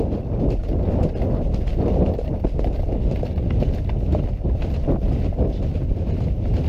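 Hoofbeats of a ridden horse moving briskly along a dirt forest track, heard from the saddle, with a steady low wind rumble on the microphone.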